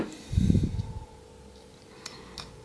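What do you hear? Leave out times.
Leatherman Bond multitool being handled, its fold-out tools swung open and shut by hand.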